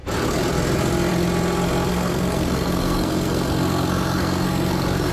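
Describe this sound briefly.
Cordless drill/driver.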